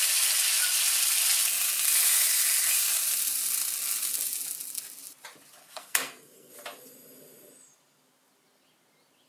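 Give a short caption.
Chicken breast sizzling steadily in hot oil as it sears in a stainless steel frying pan.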